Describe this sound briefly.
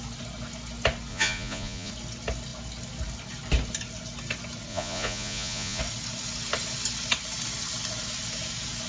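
Green beans searing in a frying pan with bacon, onions and butter: a steady sizzle.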